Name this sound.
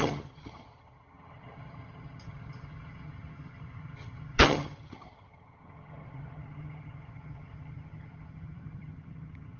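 pistol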